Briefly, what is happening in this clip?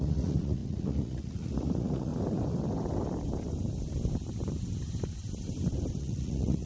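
Irish Sport Horse galloping on turf: dull, irregular hoofbeats over a steady low rumble.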